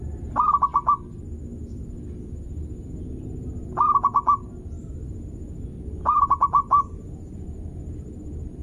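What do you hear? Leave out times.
Zebra dove (perkutut) cooing.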